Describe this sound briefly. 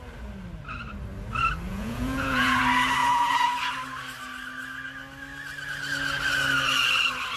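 Mazda RX-8's rotary engine revving hard and held high, its pitch dipping and climbing again several times, while the tyres squeal in three long stretches as the car spins donuts, laying down tyre smoke.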